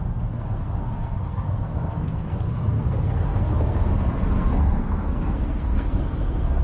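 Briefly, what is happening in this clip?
Road traffic passing close by.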